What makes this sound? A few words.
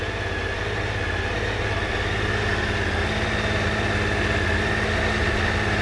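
motorcycle engine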